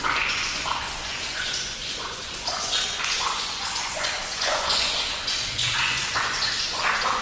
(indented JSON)
{
  "title": "Crugey, France - Drops into the cement mine",
  "date": "2017-06-15 17:35:00",
  "description": "Into the wide underground cement mine, drops are falling onto the ground, with a few particular reverb you can hear in near every big mine.",
  "latitude": "47.19",
  "longitude": "4.70",
  "altitude": "464",
  "timezone": "Europe/Paris"
}